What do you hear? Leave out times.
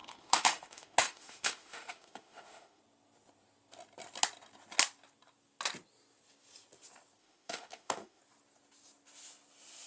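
Handling noises: irregular clicks, taps and knocks as plastic DVD cases and a die-cast toy car are picked up, turned over and set down on a wooden shelf, over a faint steady hum.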